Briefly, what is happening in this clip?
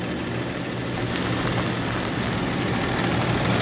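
Vehicle engine idling steadily with a low hum.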